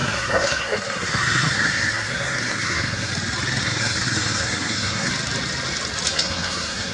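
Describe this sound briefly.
Airbus A320's CFM56 jet engines at low thrust, a steady hum with a faint whine, as the airliner taxis onto the runway for takeoff.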